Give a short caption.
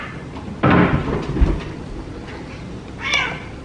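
Knocks and thuds of a kitchen cupboard door being opened and shut.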